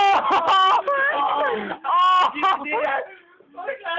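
Loud, strained voices laughing uncontrollably, with a long held high wail near the start and short breathless bursts after it.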